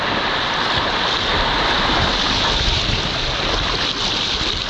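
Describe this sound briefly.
Fast, high river water rushing around a whitewater kayak, with splashes and an occasional knock from paddle strokes. Wind buffets the microphone.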